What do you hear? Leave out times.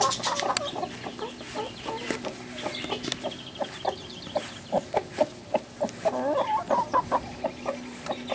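Broody hen clucking in a run of quick short calls.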